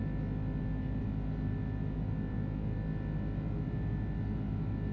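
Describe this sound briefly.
Airbus A330's jet engines droning steadily inside the passenger cabin: several constant tones over a low rumble.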